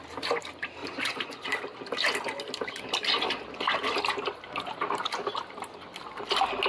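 Lye (caustic soda solution) being poured into a plastic bucket of warm tallow and alcohol while a paddle stirs the mix: irregular splashing and sloshing of liquid, the lye being added to the fats to start the soap.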